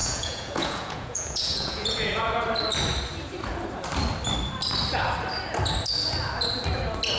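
Basketball shoes squeaking on a hardwood gym floor, many short high squeaks scattered throughout, with a basketball bouncing and players' voices in a large gymnasium.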